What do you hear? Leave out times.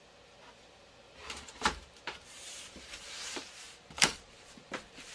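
Cardboard shipping box being cut open along its taped seam with a utility knife and its flaps pulled back: irregular rustling and scraping of cardboard with several sharp knocks.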